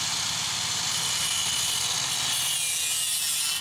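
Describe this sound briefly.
Angle grinder with a thin abrasive cut-off disc cutting through a motorcycle's steel exhaust pipe, a continuous high grinding hiss as the disc bites into the metal.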